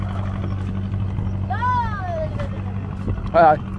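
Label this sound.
engine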